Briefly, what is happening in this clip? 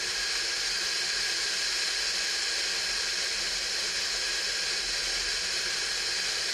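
A Porsche 911 type 996 driving at speed, its flat-six engine running beneath a rushing of wind and road noise.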